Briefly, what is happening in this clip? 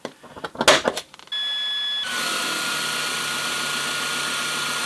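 A metal file scraping in quick strokes on the die-cast metal rivet posts of a toy car body, flattening them.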